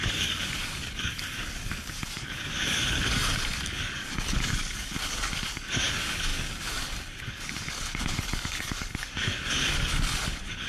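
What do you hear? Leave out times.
Skis scraping and carving over hard-packed snow on a fast descent.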